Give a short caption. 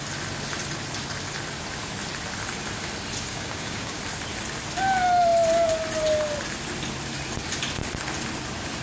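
Steady rain falling on a wet patio, with a toddler's high vocal calls that fall in pitch: a short one.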